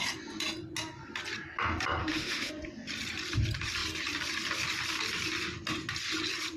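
Wire whisk clinking and scraping against a steel pot as cream is mixed into cooled custard. Two stretches of steady hiss come in the middle and near the end.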